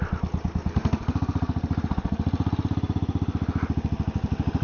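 Royal Enfield Classic 500's air-cooled single-cylinder engine, fitted with an aftermarket exhaust, running as the motorcycle is ridden slowly. It gives a rapid, even exhaust beat.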